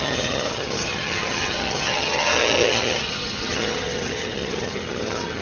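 Off-road racing motorcycle engines revving as they run around a grass track, the pitch rising and falling with the throttle, loudest about two and a half seconds in.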